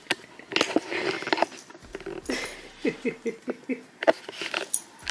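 Small dog pawing, scratching and turning in a plush fabric dog bed as it burrows in, a run of quick scuffs and rustles, with a few short vocal sounds in the middle.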